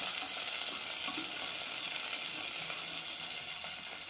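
Small onions sizzling in sesame oil in a steel pressure cooker pan, stirred with a wooden spoon that scrapes the pan. A steady frying hiss.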